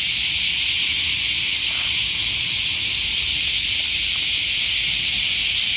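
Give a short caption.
A loud, steady high-pitched hiss, with no other sound standing out.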